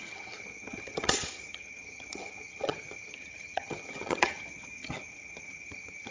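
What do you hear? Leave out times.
A cardboard retail box and its clear plastic tray being handled: scattered clicks, taps and rustling as the box is opened and the tray slid out.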